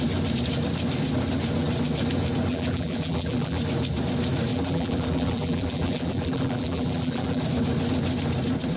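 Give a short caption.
ZERMA GSL 180-series slow-speed granulator grinding red plastic caps through an 8 mm screen: a steady mechanical hum from the geared-motor-driven rotor under a dense, crackling clatter of plastic being cut.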